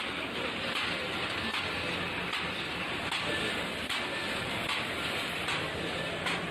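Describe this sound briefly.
Paper bag making machine running.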